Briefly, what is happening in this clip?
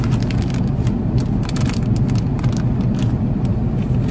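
Airbus A380 cabin noise in flight: a steady low roar of engines and airflow.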